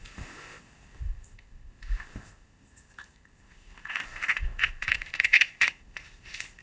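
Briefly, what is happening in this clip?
A box of matches handled close to the microphone: scattered clicks, scratches and short rattling rustles as it is opened and matchsticks are taken out.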